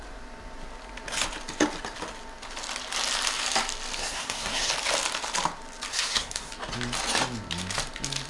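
A cardboard hobby box is opened, then foil-wrapped Bowman Draft Jumbo card packs are pulled out and stacked, their wrappers crinkling, with a few sharp clicks.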